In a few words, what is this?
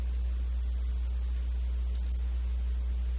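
computer mouse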